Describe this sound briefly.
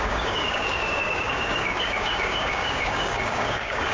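Shallow river water flowing steadily, with small birds calling over it.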